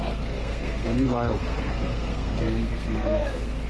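Busy street-market ambience: scattered voices of people talking nearby over a steady low rumble of traffic.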